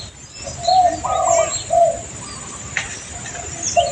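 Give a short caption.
Spotted dove cooing, a run of short, soft, low coos repeated at the same pitch, with small birds chirping higher above.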